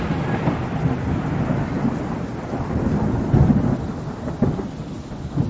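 Thunder rumbling and slowly fading, with a few low swells along the way.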